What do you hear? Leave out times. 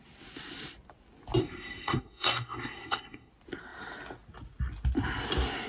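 Close-up eating sounds: chewing and mouth noises.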